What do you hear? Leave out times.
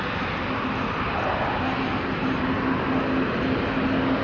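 Eurofighter Typhoon FGR4 jet's twin Eurojet EJ200 turbofan engines: a steady jet noise that grows slowly louder as the aircraft comes closer.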